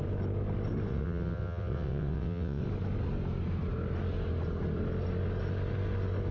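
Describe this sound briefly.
Honda CRF50's small single-cylinder four-stroke engine running hard under load, its pitch repeatedly climbing and dropping as the throttle is opened and closed around the track.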